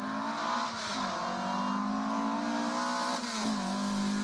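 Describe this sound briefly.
Ford Escort Mk2 rally car engine under hard acceleration, revving high.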